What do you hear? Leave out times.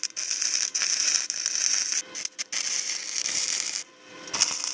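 Stick (arc) welding of steel.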